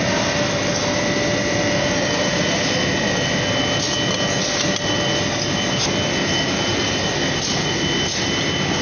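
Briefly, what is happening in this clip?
Steady machinery noise on a fridge/AC compressor assembly line: an even hum with a couple of steady whining tones and scattered light clicks and knocks.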